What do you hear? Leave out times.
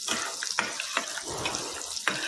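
Garlic cloves and chopped green chillies sizzling in hot oil in a nonstick pan, being crisped as a tempering. A steady frying hiss runs throughout, with frequent clicks and scrapes as a spatula stirs the pan.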